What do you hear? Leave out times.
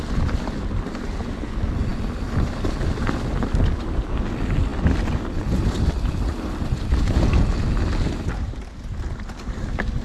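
Wind buffeting the microphone over the continuous rumble and rattle of an Orbea Occam mountain bike rolling down a leaf-covered dirt singletrack.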